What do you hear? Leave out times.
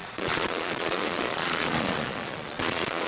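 Aerial fireworks going off overhead.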